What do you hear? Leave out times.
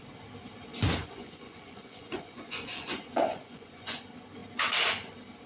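A few short, irregular knocks and pops.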